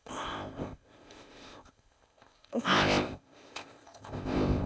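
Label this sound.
breathing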